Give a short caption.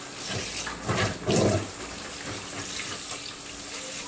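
Running water splashing steadily as the inside of a bird cage is washed down.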